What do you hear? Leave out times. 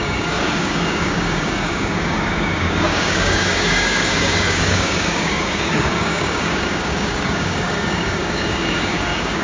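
QUICK K6090T CNC routers running.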